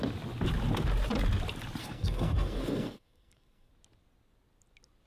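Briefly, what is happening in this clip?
Knocks, thumps and scrapes on a Novacraft Prospector canoe's hull as a person clambers out over it onto driftwood logs, loud and close on a camera fixed to the canoe.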